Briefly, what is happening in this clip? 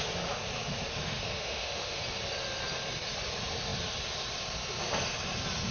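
BART train approaching along the track into an underground station, a steady rumble and hiss of the train on the rails.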